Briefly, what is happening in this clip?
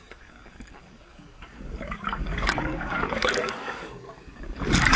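Scuba diver breathing through a regulator underwater.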